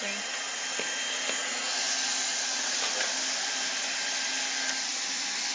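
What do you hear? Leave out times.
Weldy 1600 W heat gun on an automatic hot air banner welder blowing hot air steadily through its nozzle: an even, hair-dryer-like rush with a faint steady hum beneath it.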